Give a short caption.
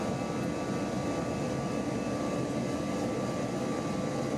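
Steady cabin noise inside an Airbus A321 climbing after takeoff: the continuous rush of airflow and its CFM56 jet engines, with a few faint steady high whining tones.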